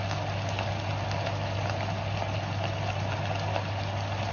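Violet blewit mushrooms bubbling and sizzling in a frying pan on high heat as their released juice boils off, with faint crackles over a steady low hum.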